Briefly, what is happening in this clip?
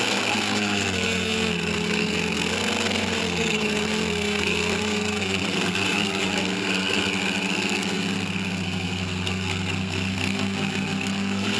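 Drone's electric motors and propellers, heard from the camera carried on the drone: a loud, steady hum whose pitch wobbles a few times as the motor speeds change.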